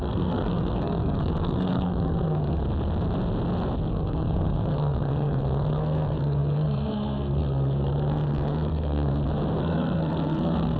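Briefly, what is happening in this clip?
Blade 350 QX quadcopter's brushless motors and propellers humming loudly, heard from the camera mounted on the drone itself. The hum shifts up and down in pitch several times as the drone holds against the breeze and manoeuvres.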